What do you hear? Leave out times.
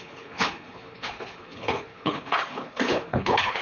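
Irregular clicks, taps and knocks of wooden wardrobe doors and their fittings being handled and adjusted, the doors bumping and clicking against the cabinet frame.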